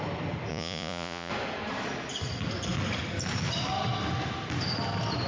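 A basketball being dribbled on a hardwood gym floor, with the bounces coming quicker and louder from about halfway in, and short high-pitched sneaker squeaks.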